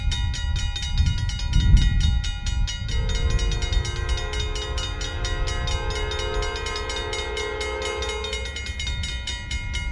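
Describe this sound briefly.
Canadian National GE ES44DC diesel locomotive sounding its air horn in the grade-crossing pattern, long, long, short, long, over the steady rumble of the approaching train.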